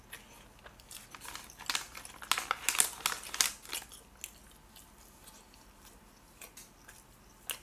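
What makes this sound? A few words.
chewing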